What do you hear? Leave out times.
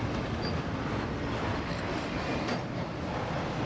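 Double-stack intermodal freight cars rolling past close by: a steady rumble of steel wheels on the rails, with occasional knocks.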